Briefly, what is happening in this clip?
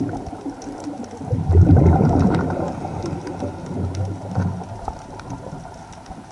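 Scuba regulator exhaust bubbles heard underwater.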